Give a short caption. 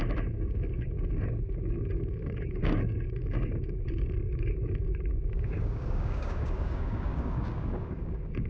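Riding along a busy main road on a road bike: a steady low rumble of wind on the microphone and passing traffic.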